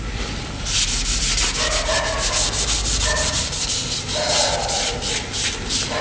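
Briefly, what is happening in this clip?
A cloth rubbing linseed oil into a wooden dagger grip in quick, repeated back-and-forth strokes.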